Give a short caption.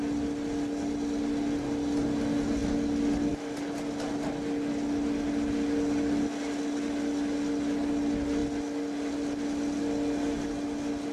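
Walinga Ultra-Lite bulk feed trailer's High Output Auger unloading system running under load: a steady mechanical drone with a constant whine.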